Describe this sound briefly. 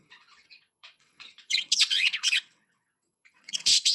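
Pet budgerigars chirping and chattering in short bursts with quiet gaps between.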